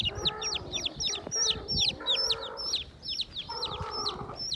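Newly hatched chicks peeping without pause, a string of high, falling cheeps about four a second, with lower calls of adult chickens underneath.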